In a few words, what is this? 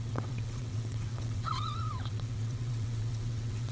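kitten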